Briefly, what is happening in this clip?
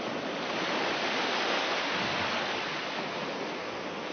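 Small waves breaking and washing up a sandy beach.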